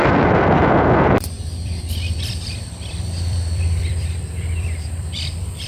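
Wind buffeting the microphone, cut off suddenly about a second in. Then quiet outdoor ambience with scattered faint chirps over a low steady hum.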